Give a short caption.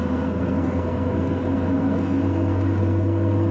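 Inside the cabin of a Boeing 737-700 taxiing: steady hum of its CFM56-7B engines and cabin tones.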